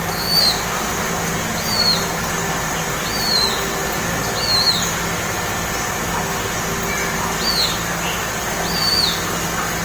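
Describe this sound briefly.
Indian myna chick calling.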